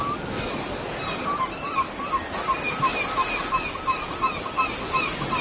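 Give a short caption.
Sea surf washing onto a beach, with birds calling over it in many quick, short repeated cries.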